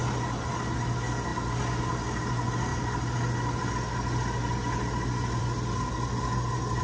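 Electric stand mixer driving a pasta roller attachment, its motor running at a steady speed with a low hum and a thin whine as a sheet of pasta dough feeds through the rollers.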